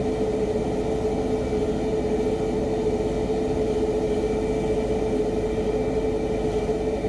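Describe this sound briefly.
CFM International LEAP-1B turbofan engines of a Boeing 737 MAX 8 running steadily on the ground after start-up.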